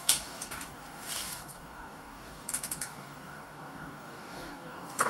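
Small clicks and knocks of a cut-glass oil lamp and a wooden china cabinet being handled, with a soft swish in between and a louder, brief clatter about four and a half seconds in.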